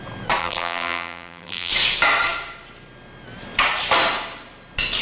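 Butterfly swords clashing against a long staff during blocks: four sharp clacks, each with a short ringing tail.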